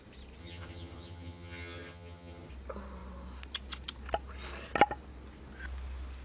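Wooden mortar and pestle being handled as chili sauce is tipped out into a coconut-shell bowl: a few sharp wooden knocks, the loudest about four and a half seconds in, over a low steady rumble.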